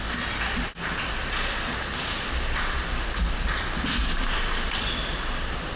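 Table tennis ball clicking off the paddles and the table at irregular intervals during a rally.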